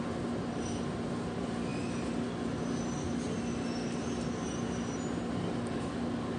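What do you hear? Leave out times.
Electric commuter train heard from inside the cab as it creeps slowly toward the buffer stops: a steady hum and running noise.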